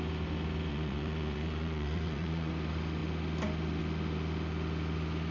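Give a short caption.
Schaeff-Terex HR20 mini excavator's diesel engine running steadily while the operator works the boom and bucket.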